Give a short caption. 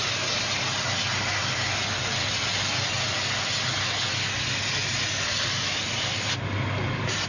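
Steam hissing from the blue hand nozzle of a Scarpavapor No Limits shoe-cleaning steamer as it is played over a shoe.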